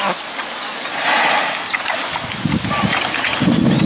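Insects buzzing close by, growing louder and lower-pitched in the last second and a half.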